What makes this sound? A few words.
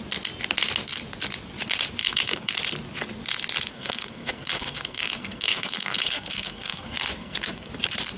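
clay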